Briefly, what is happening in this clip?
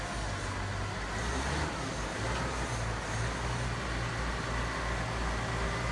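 Kawasaki 85Z wheel loader's diesel engine running, revving up and down several times as the machine moves and works its raised bucket, with a couple of sharp clanks.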